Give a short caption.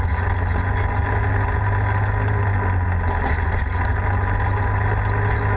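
Polaris RZR side-by-side engine running as it drives along a dirt trail.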